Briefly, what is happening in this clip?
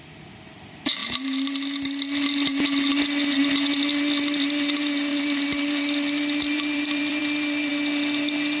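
A Kahchan mini electric blade grinder grinding dry soybeans. A few clicks come first.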